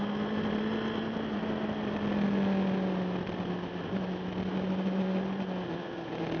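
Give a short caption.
Sport motorcycle engine heard from an onboard camera on the fairing.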